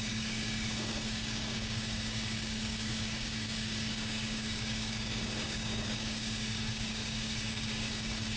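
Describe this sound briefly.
Glassblowing bench torch burning with a steady hiss, over a constant low hum of shop equipment.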